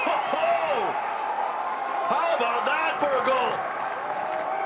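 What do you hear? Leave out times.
Several voices shouting and cheering at once in celebration of a goal, overlapping calls that rise and fall in pitch over thin crowd noise.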